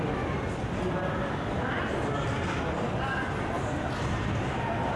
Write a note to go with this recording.
High-Deck, multi cultural residential area from the 70/80s, pedestrian areas are above street levels, ambience on a late summer evening. (SD702, Audio Technica BP4025)